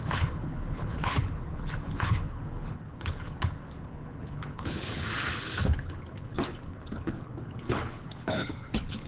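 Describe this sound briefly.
Kitchen tap running into a stainless steel sink as green onions are rinsed under the spray, with repeated knocks and clatters of a wooden cutting board and bowls against the sink.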